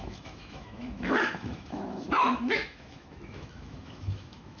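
Shiba Inu puppies barking at play: three short barks, one about one and a half seconds in and two close together about a second later.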